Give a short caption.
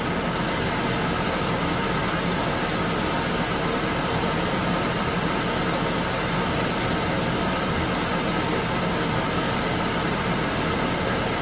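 Steady hum and hiss of kitchen machinery at a stove where beef fat is simmering in water in a wok to render tallow. The hum holds level throughout, with no sizzling, popping or crackling standing out.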